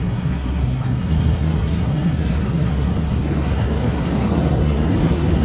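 Steady low engine rumble of a motor vehicle, growing gradually louder.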